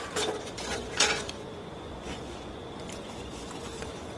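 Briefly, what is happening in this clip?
Lumps of charcoal clinking and clattering as they are dropped and arranged on the grate of a metal coal pot, in scattered bunches, over a steady high insect trill.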